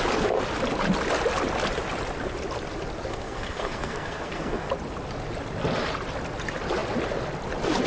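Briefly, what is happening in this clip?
Small sea waves washing against the waterfront, swelling and ebbing in slow surges.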